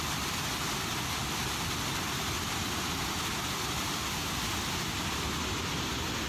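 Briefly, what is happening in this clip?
Loud, steady rush of a mountain torrent cascading down over rock.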